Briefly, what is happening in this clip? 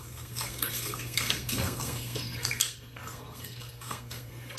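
Crispy fried chicken being torn by hand and chewed, with irregular small crunches and clicks over a low steady hum.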